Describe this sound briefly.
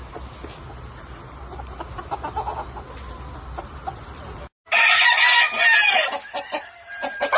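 Chickens.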